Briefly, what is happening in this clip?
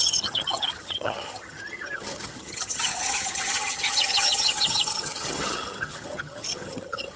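Small birds chirping in quick high trills, in two runs.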